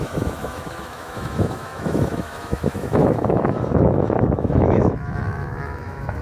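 Distant drone of a radio-controlled Yak 52's DLE-20RA two-stroke gas engine in flight, with wind buffeting the microphone in strong gusts from about three to five seconds in.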